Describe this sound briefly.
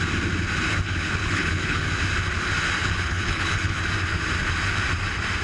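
Honda CBR600RR inline-four engine running at highway speed under loud, steady wind rush on the microphone.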